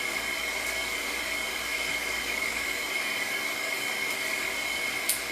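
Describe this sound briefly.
Steady background machine noise: a constant high whine over a hiss.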